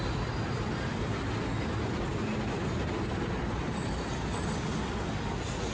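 Steady rumble and rail noise of a Bangkok MRT train, continuous and even, with no sudden events.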